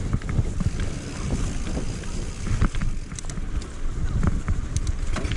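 Wind buffeting the microphone of a mountain bike rider in motion, a dense low rumble, with scattered clicks and knocks from the bike rattling over rough ground.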